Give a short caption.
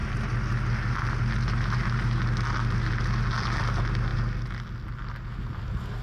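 A vehicle engine running steadily with a low hum, with hissing noise that swells and fades a few times over it.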